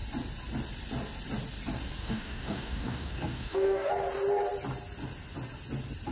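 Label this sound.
steam locomotive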